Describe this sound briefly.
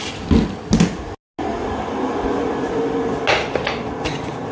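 Handling of instant-noodle packaging: a few sharp knocks and light rustling from a paper bowl, its paper lid and a clear plastic wrapper, over a steady hum.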